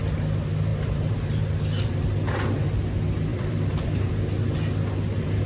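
Steady low hum of a running air cooler, with a few short high chirps from caged lovebirds.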